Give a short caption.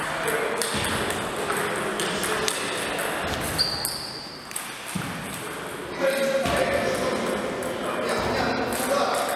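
Table tennis rally: the celluloid/plastic ball clicking off rubber-faced paddles and bouncing on the table, in repeated sharp strikes, with voices talking in the background.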